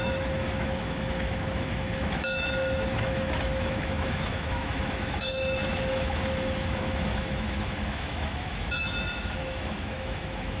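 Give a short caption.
German tender steam locomotive running slowly past, with a steady rumble and hiss.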